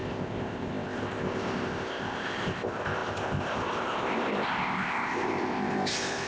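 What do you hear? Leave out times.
Heavy goods truck driving toward and past on a highway: steady diesel engine and tyre noise over road traffic.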